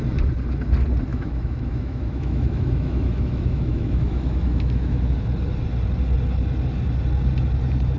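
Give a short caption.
Steady low rumble of road and engine noise heard from inside a moving vehicle.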